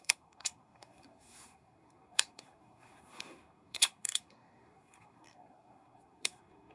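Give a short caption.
Sharp, irregular metallic clicks from an Umarex Colt Peacemaker BB revolver being worked by hand: the cylinder clicking round and cartridge shells being handled.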